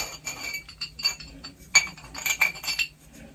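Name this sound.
pipe fitting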